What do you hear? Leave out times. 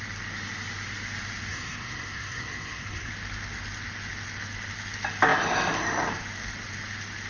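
Peas, asparagus and sliced potatoes sizzling steadily in a skillet on a gas burner.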